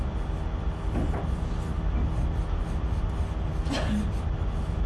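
Pencil sketching on paper: a few light scratchy strokes, the clearest about four seconds in, over a steady low hum.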